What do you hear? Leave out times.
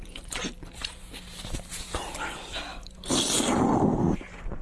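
Close-miked eating of black bean sauce noodles: wet chewing and lip smacking.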